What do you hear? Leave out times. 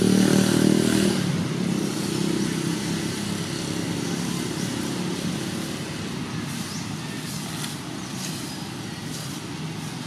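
A motorbike engine passing by.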